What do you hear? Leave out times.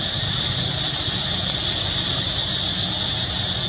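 Steady, high-pitched chorus of insects buzzing and trilling without pause, over a low rumble.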